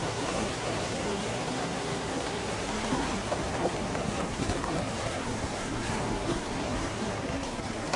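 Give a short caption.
River rapids rushing steadily over a rocky drop.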